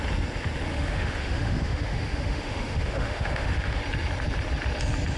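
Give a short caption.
Mountain bike riding over a rough dirt road: wind buffeting the camera microphone and tyres rolling and crunching on gravel, with the bike rattling. It is a steady, dense rumble throughout.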